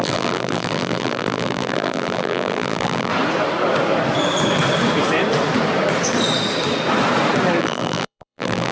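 Basketballs bouncing on a hardwood gym floor, a run of sharp thuds that ring out in a large, echoing gym, with voices talking in the background.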